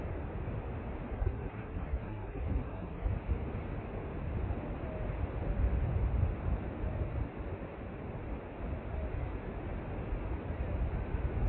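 Wind noise from airflow rushing over the microphone of a paraglider pilot's camera in flight: a deep, uneven rush that swells and eases.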